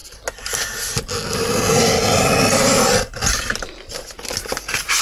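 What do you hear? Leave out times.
Fiskars bypass paper trimmer's blade head sliding down its rail and cutting through chipboard.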